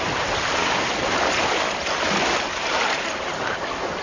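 Water splashing and surging as dolphins rush up onto a mudbank, driving a wave of fish ashore.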